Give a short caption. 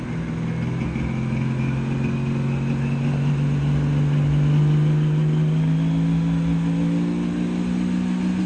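Pulling tractor's diesel engine. The first stretch is quieter.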